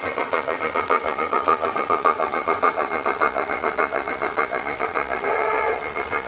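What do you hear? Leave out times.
O scale model train running past.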